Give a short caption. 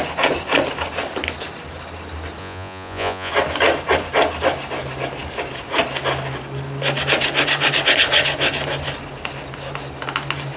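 Shop-built long-based hand router plane cutting wood, its blade scraping out a shallow recess in about six spells of rapid scraping strokes.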